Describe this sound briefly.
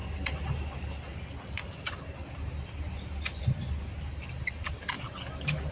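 Eating sounds: scattered sharp clicks of chopsticks against a ceramic bowl and chewing of grilled field rat.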